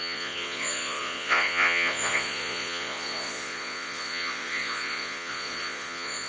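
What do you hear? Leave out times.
Night forest ambience.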